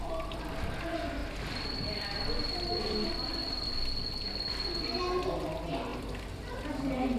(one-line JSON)
{"title": "Oslo, St Olavsgate, Reptilpark", "date": "2011-06-05 12:18:00", "description": "Norway, Oslo, reptiles, water, children, binaural", "latitude": "59.92", "longitude": "10.74", "timezone": "Europe/Oslo"}